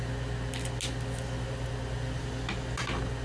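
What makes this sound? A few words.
handling noise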